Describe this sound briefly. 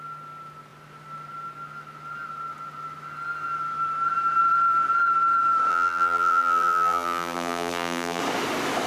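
Odakyu Line commuter electric train approaching with a steady high whine that rises slightly.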